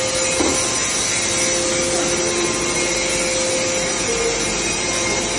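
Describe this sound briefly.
Industrial extruder processing a sand-and-plastic mix for roof tiles, running steadily.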